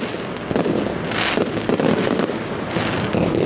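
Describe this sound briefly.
Aerial fireworks bursting in rapid succession: a dense, continuous barrage of bangs and crackling with no pause.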